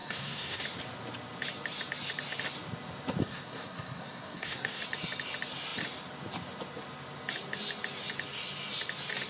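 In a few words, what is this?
steam iron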